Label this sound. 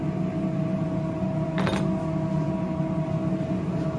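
kitchen noise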